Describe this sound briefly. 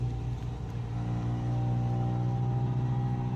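An engine running steadily with an even low hum.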